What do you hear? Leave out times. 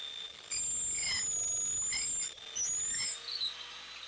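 Makita power drill with a long drill bit: four short blips of the trigger.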